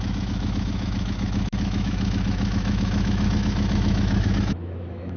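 Ducati 996R's V-twin engine idling steadily and loudly. The sound drops abruptly to a much quieter, duller engine sound about a second before the end.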